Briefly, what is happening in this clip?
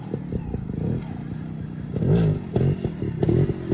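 Trials motorcycle revving up and down over and over as the rider pulls wheelies, with some clatter from the bike.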